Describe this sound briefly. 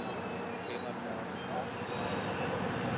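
GO Transit bilevel passenger coaches rolling past, their wheels squealing in several thin, high tones over a steady rumble of wheels on the rails.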